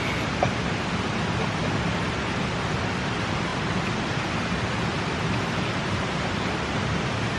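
Steady rush of flowing river water, an even noise that holds level throughout.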